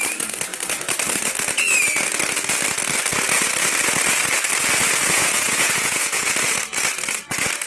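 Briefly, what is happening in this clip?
Fireworks on a burning castillo (bamboo pyrotechnic tower): dense crackling and popping.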